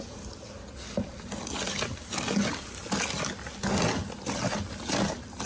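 Wooden spoon beating eggs into a thick butter-and-sugar batter in a plastic bowl: soft, wet strokes at about two a second, with one sharp knock of the spoon about a second in.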